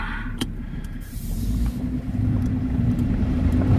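Nissan Pathfinder driving on a gravel dirt road, heard from inside the cabin: a steady engine drone and tyre rumble that grows louder from about one and a half seconds in, with a few faint ticks.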